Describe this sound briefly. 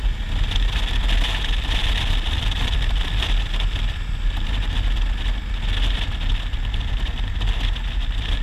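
Honda Africa Twin DCT's 1000 cc parallel-twin engine running steadily while the motorcycle is ridden, under a steady rush of wind and road noise.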